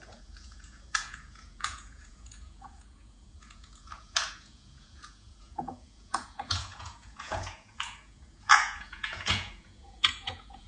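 Irregular clicks, taps and short rustles of hands handling a plastic wireless doorbell unit as AA batteries are pushed into its battery compartment. The two loudest knocks come about three-quarters of the way in.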